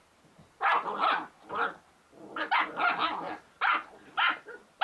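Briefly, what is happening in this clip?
Boxer puppies barking: softer calls first.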